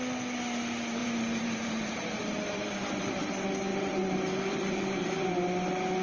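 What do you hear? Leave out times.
Immersion (stick) blender motor running steadily while pureeing cooked lentil soup in a pot.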